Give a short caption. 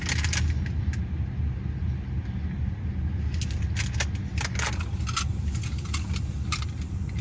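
Road and engine noise inside a moving car's cabin: a steady low rumble, with scattered light clicks and rattles.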